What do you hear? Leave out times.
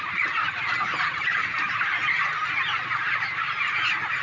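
A large flock of white broiler chickens calling all at once: a dense, continuous din of many short overlapping cheeps.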